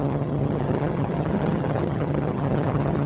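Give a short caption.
Motorcycle riding along a road: its engine running under steady wind noise on the microphone.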